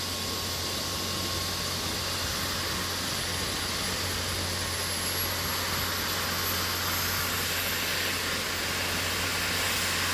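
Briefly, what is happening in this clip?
Twin-turbine Agusta A109 helicopter running on the ground with its rotor turning: a steady turbine whine over a low rotor hum.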